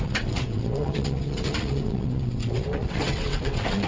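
Subaru STI rally car's turbocharged flat-four engine heard inside the cabin, falling in pitch as the car slows hard from about 60 to 30 mph for a tight right-hand corner on gravel, with a short rise in pitch near the end. Gravel clicks and knocks against the car's underside throughout.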